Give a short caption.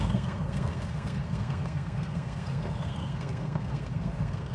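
Small vehicle driving along a dirt road, heard from on board: a steady low rumble of motor and tyres, with a few light rattles.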